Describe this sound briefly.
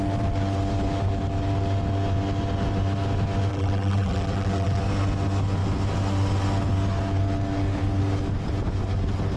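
Yamaha 5 hp outboard motor running at a steady cruising speed with the boat under way, holding one even pitch throughout.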